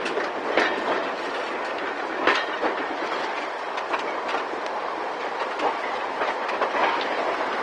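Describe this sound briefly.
Railway carriage running along jointed track: a steady rolling rumble with irregular sharp clicks of the wheels over rail joints and pointwork.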